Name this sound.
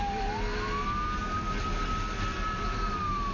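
police siren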